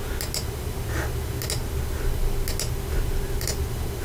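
Four faint computer-mouse clicks, each a quick press-and-release double tick, spaced about a second apart, over otherwise quiet room tone.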